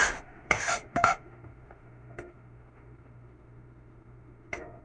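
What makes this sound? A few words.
pot stirring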